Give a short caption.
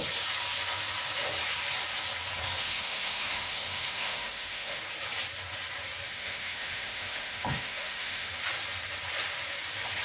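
Pasta with a minced filling sizzling in oil in a nonstick frying pan on the hob, stirred now and then, with a few sharp clicks of the utensil against the pan.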